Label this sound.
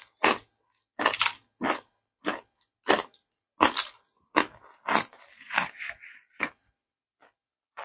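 cornstarch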